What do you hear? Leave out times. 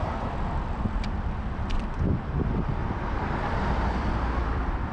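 City street traffic heard from a moving bicycle: a steady wash of car and road noise.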